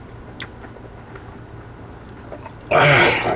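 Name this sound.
throat clearing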